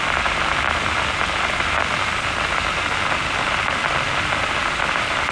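Loudspeaker audio monitor of a locust's nerve cord in its resting state: a steady hiss with a few faint, scattered clicks and no bursts of large nerve impulses, since the eye is not being stimulated.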